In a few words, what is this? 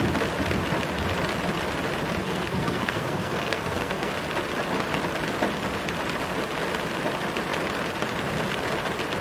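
rain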